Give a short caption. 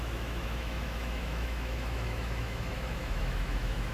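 Heavy diesel earth-moving machinery running continuously, its low engine note rising and falling in pitch a few times.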